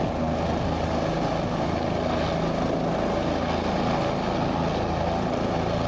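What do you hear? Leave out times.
Bell 407GX helicopter running on the ground with its rotors turning, with a steady turbine whine and rotor noise from its single Rolls-Royce 250-C47B turboshaft engine.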